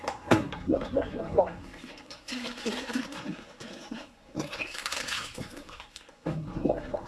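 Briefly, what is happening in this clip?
Water splashing and gurgling in a plastic basin as plastic beer bottles are dunked, filled and rinsed in soapy water, in several separate bursts.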